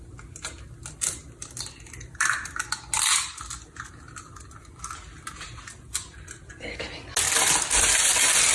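A raw egg is cracked against a stainless steel bowl and the shell is broken open over minced dog food, with small clicks and crackling. About three-quarters of the way in, a steady hiss starts suddenly and carries on to the end.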